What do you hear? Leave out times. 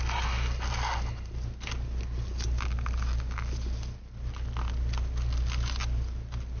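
Shattered iPad screen glass crackling and crunching as a thin metal pry tool scrapes it and peels it away from the adhesive, a string of short sharp crackles and scrapes.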